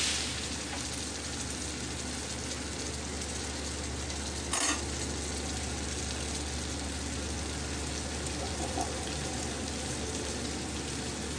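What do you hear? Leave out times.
Kitchen utensils being handled over a steady low hum.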